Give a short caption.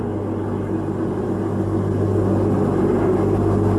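Road traffic: a steady low vehicle rumble that grows gradually louder as the traffic approaches.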